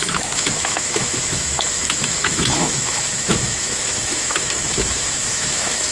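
Rustling and scattered small knocks and clicks of outdoor gear being handled and packed at the open back of a car. A steady high-pitched insect drone runs underneath.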